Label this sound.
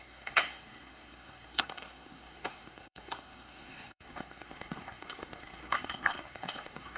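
pouring water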